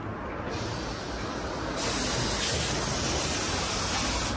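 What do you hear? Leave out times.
Hissing spray in two long bursts with a short break between them, over a fainter steady rushing.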